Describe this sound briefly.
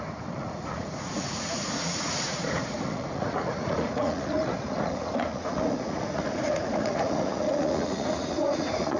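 An 0-6-0 saddle tank steam locomotive running slowly past, growing louder as it nears.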